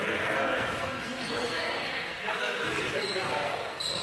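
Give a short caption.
Several people talking at once in a reverberant sports hall, with occasional thuds of small objects hitting the floor and a few brief high squeaks.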